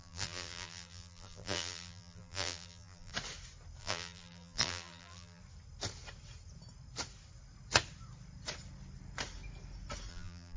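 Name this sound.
impacts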